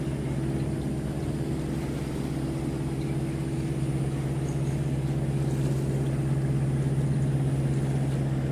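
Sea-Doo jet ski engine idling, a steady, even hum as the watercraft moves slowly at low speed.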